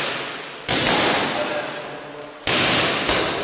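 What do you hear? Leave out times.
Boxing gloves smacking into focus mitts.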